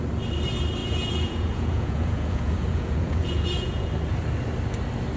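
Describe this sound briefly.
Steady low hum of street background noise, traffic or machinery.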